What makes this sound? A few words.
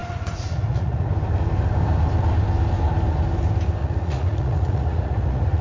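ship engine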